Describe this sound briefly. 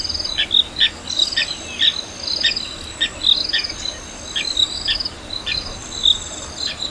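Insects, cricket-like, chirping in a steady rhythm of short high calls.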